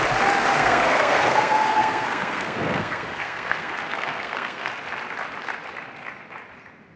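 Audience applauding, starting at once and dying away gradually over about seven seconds.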